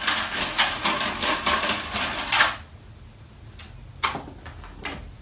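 A string of beads rattling and clicking as it is handled, a dense clatter for about three seconds, then quieter with a few lone clicks.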